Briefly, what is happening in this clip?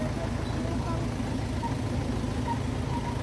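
Motorcycle engines running steadily at low speed, with faint voices mixed in.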